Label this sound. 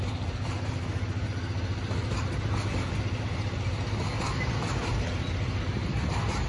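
freight train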